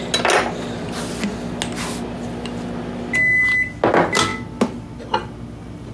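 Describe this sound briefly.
Microwave oven heating a cup of soft-plastic remelt with a faint steady hum.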